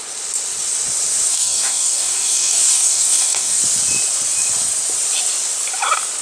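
Steady high-pitched hiss of an insect chorus in the grass, swelling about half a second in and easing near the end, with no distinct chirping rhythm. A few sharp clicks sound over it.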